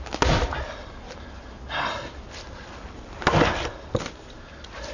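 Splitting maul striking firewood logs: a few sharp whacks of steel on wood a second or more apart, the wood cracking apart.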